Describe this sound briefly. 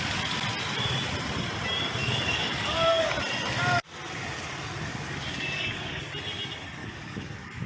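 Road traffic with background voices and short high beeps.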